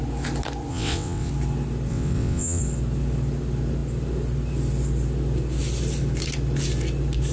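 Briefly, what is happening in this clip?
Oracle cards being handled on a cloth-covered table.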